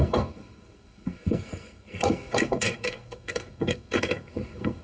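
Irregular clicks and knocks of an old breast drill's metal parts (frame, large gear wheel and pinions) being handled by hand against each other and the wooden bench, about a dozen strikes with the sharpest just after the start.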